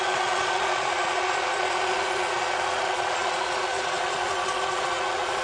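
Large arena crowd cheering in a steady, unbroken roar at a championship win, with a constant steady tone held underneath.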